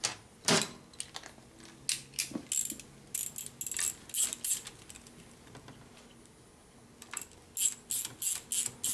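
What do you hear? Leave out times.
Hand ratchet wrench clicking in quick runs of rapid clicks with short pauses between, as bolts are run into a shovelhead engine's crankcase.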